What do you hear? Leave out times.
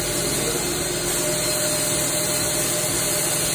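Carpet extraction machine running steadily, its vacuum motor and pump drawing cleaning solution back up through the floor wand as the wand is worked over the carpet. A constant whine over a hiss, without a break.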